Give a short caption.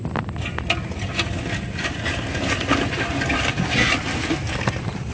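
Bamboo fish trap lifted out of the water and handled on a wooden boat.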